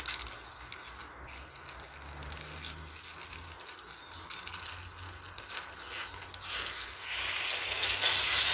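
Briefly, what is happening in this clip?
A packet being handled and torn open by hand.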